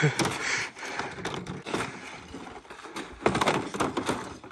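Stiff plastic hull of a foldable kayak being unrolled and flexed by hand: uneven scraping and rustling with scattered knocks and clicks.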